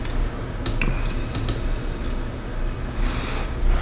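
Several faint computer mouse clicks, most of them in the first two seconds, over quiet room tone.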